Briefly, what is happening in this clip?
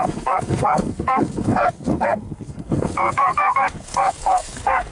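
A beagle baying on a rabbit's scent trail.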